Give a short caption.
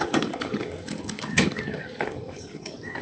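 Crisp pani puri shells being cracked and crunched, heard as scattered sharp clicks, with short bird chirps in the background.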